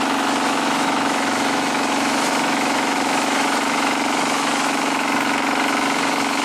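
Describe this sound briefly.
Longtail boat engine running very loud and steady while the boat is under way, a constant low drone that does not change in pitch.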